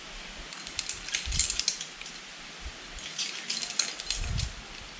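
Metal climbing hardware, carabiners and quickdraws, jangling and clinking in two short bursts, with low dull thumps along with them.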